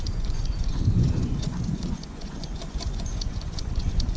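A dog's claws clicking on asphalt at a steady trot, about three or four light ticks a second, over the low rumble of a dog sulky's wheels rolling on wet pavement.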